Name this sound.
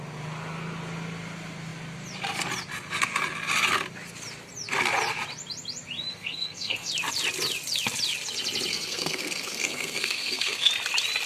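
bird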